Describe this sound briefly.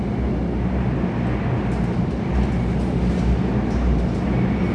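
Alstom Metropolis C830C metro train running at speed through an underground tunnel, heard inside the carriage: a steady, loud noise of wheels on rail with a low hum underneath.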